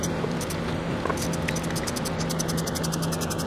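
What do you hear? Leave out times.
Hand ratchet clicking in quick runs of even ticks as the valve body cover bolts are backed out of a 1998 Saturn SL1's automatic transmission, with scattered sharp metal clinks from the tool and bolts. A steady low hum sits underneath.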